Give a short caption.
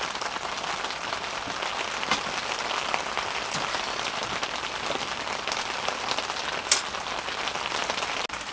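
Heavy rain drumming steadily on the fabric of an Idoogen Stardome tent, heard from inside.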